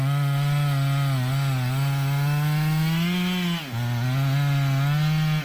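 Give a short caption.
Two-stroke chainsaw cutting into the base of a standing teak trunk, running at full throttle under load, its pitch sagging briefly several times as the chain bogs in the wood.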